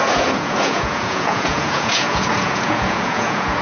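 A hand brushing wood shavings off a routed pine sign, a short rush of noise at the start. It is followed by a few light clicks and scrapes of a carving tool on the wood.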